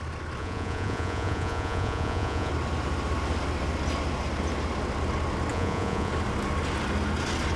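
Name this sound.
train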